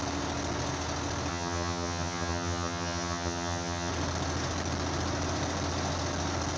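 Steady drone of a truck's engine and tyre and road noise, heard inside the cab at highway speed, with a deep hum underneath.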